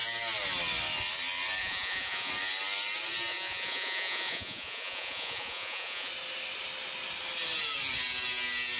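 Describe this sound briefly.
Angle grinder with a cut-off wheel cutting through the van's steel floor. The motor's pitch dips and rises over and over as the wheel is pressed into the metal and eased off.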